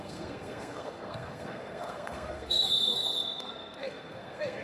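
A referee's whistle blown once, a short steady blast of under a second about halfway through, loud over the murmur of crowd chatter in a gymnasium.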